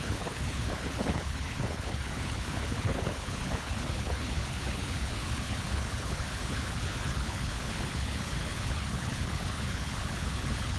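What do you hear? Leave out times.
Steady engine and propeller drone of a small propeller plane in the climb, mixed with rushing wind noise, heard from inside the cabin.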